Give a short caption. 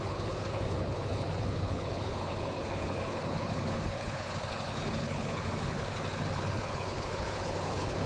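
Car engine idling steadily, with no revving.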